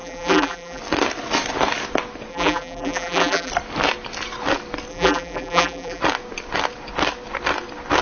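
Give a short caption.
Person biting and chewing mouthfuls of frozen matcha shaved ice, close on a clip-on microphone.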